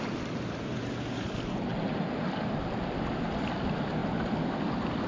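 Steady rush of fast-flowing river water below a dam, with wind buffeting the microphone.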